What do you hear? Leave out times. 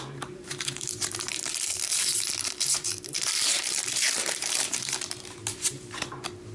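Foil Pokémon booster pack wrappers crinkling and tearing as packs are ripped open by hand.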